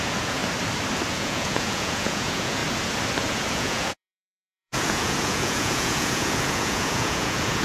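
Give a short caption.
Steady, even rushing of water.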